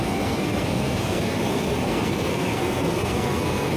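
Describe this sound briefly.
Fast river rapids rushing steadily, a constant even wash of whitewater noise.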